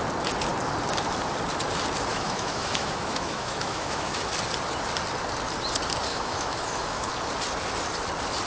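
Fern fronds and foliage rustling as they are handled and tucked into a wreath, with a scatter of small sharp crackles and clicks over a steady background hiss.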